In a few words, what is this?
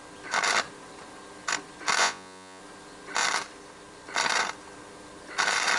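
MIG welder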